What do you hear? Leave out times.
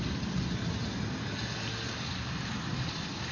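Thunderstorm ambience: a steady hiss of rain with an uneven low rumble underneath.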